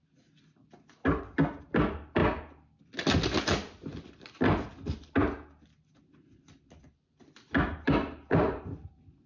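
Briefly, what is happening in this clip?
A tarot deck being shuffled by hand: repeated bursts of cards riffling and clicking against each other, with short pauses between bursts.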